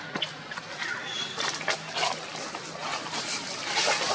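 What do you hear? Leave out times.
Dry leaf litter crackling and rustling under long-tailed macaques moving across it.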